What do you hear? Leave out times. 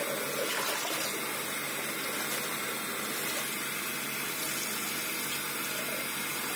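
Hot water running steadily from a kitchen tap onto a plate holding sliced vegetables in a plastic bag, splashing and spilling over the edge into the sink.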